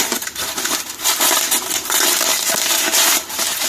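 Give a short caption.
Rustling and scraping of a nylon tourniquet pouch and its webbing strap being handled and fitted, with many short crackly strokes.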